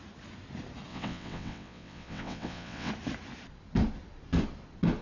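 Bedding rustling as a duvet and pillows are smoothed and arranged, then four sharp thumps about half a second apart.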